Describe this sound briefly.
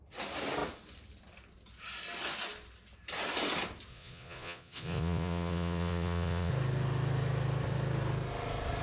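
A few short scraping, rustling noises.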